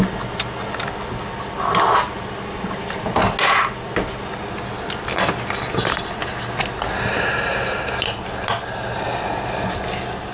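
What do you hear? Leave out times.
Soviet Molnija pocket watch's metal case being handled, with irregular sharp clicks and taps as its hinged covers are opened and closed.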